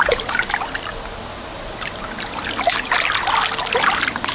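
Water splashing and trickling in small, irregular splashes and drips.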